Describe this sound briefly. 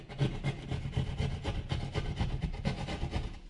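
Hand drywall jab saw rasping back and forth through the edge of a drywall opening, widening a hole that is too small for the in-wall cable box. The quick strokes come in four runs with short breaks between.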